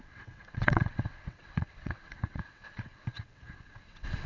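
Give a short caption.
Mountain bike being ridden down a rough dirt forest trail.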